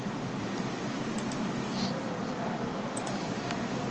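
A few faint computer mouse button clicks over quiet room tone.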